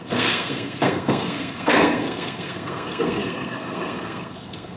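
Plastic housing of an automatic paper towel dispenser knocking and clicking as it is pushed and snapped onto its wall mount: a few sharp knocks in the first two seconds, the loudest near two seconds in, followed by a fainter, steady whir about three seconds in.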